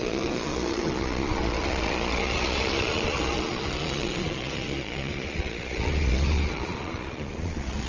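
Road traffic: vehicle engines running steadily, with a louder low rumble about six seconds in.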